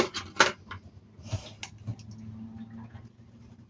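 Light clicks and scrapes of multimeter test leads being handled and a probe being put onto an engine's temperature sender terminal, several sharp clicks in the first second. A faint steady hum runs under the middle of it.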